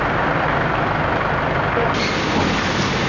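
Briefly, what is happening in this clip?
Street ambience: a steady wash of traffic noise, with a few sharp taps scattered through it.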